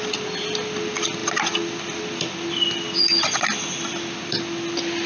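Tarot cards being turned over and laid down on a wooden table: soft taps and brief slides of card on card, with a sharper tap about two seconds in and another near the end.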